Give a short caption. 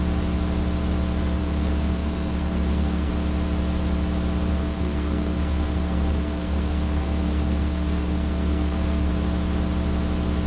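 Steady electrical mains hum with a layer of hiss: noise from the recording equipment, with no arena sound coming through.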